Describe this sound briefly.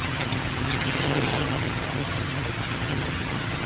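2018 Toyota Tundra's V8 running at low revs as the truck crawls along a rocky dirt trail.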